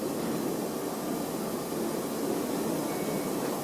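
Kuraki KBT-15DXA table-type horizontal boring machine running with its rotary table, a steady, even mechanical noise.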